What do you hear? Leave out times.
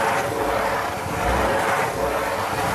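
Fingertips scratching in circles on the lid of a corrugated cardboard pizza box, a continuous dry scratching that swells and fades with each circle.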